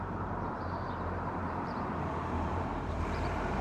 Rue Benoît Bressat, Niévroz, France - Bells at 10am
Bells, cars, bikes, birds.
Cloches, voitures, oiseaux et vélos.
Tech Note : Sony PCM-M10 internal microphones.